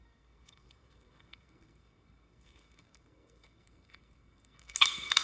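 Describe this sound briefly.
Clear slime with star-shaped confetti being pressed, stretched and squeezed by hand, giving sharp sticky pops and crackles.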